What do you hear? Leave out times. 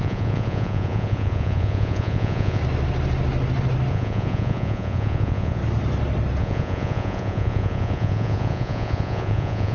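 A semi truck's diesel engine running steadily while the truck is under way, heard from inside the cab as a deep, constant drone with road noise.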